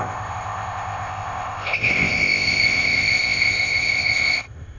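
Milling machine running with a boring head cutting a clearance hole in a steel plate. About two seconds in, a high-pitched squeal from the cut joins the steady machine hum, sinking slightly in pitch, and the sound stops suddenly near the end.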